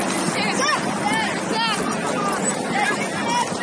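Distant voices of players and coaches calling out across an open soccer field: several short shouts over a faint steady hiss of open air.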